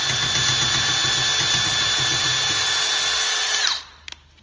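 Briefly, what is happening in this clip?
Cordless drill driving a Sigma M8 rivet nut adapter.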